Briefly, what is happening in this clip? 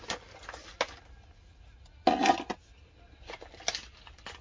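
Packaging of a diecast model car being handled on a table: rustling and crinkling of card and plastic, with a few knocks as a metal storage tin is set down.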